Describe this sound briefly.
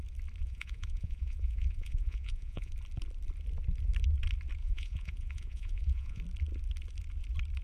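Water sounds heard underwater on a submerged camera: a steady low rumble of moving water with scattered faint clicks.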